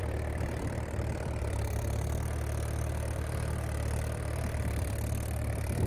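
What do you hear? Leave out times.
Farm tractor's diesel engine running steadily while pulling a mouldboard plough through the soil.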